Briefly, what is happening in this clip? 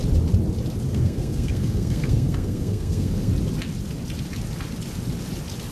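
Steady rain falling.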